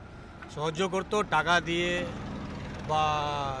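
A man speaking Bengali in short phrases, ending in a long drawn-out 'aah' of hesitation. Street traffic noise runs underneath.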